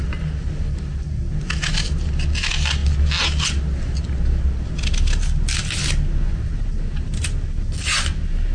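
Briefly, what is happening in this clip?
Dry onion skins being cut and torn off with a small paring knife: irregular short, crisp rasps and snaps, with a low steady hum underneath.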